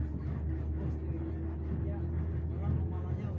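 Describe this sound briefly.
Chatter of a group of people over a steady engine hum.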